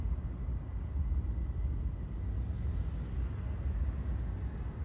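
Road traffic at a city intersection: a steady low rumble of cars driving past, with a motorcycle going by about halfway through.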